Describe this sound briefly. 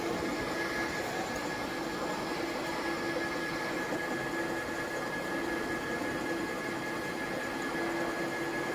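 Metal lathe running steadily, a mechanical hum with several steady whining tones.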